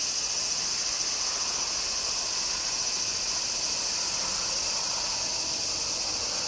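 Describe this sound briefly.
Steady, high-pitched chorus of insects, such as crickets or cicadas, that holds unbroken throughout.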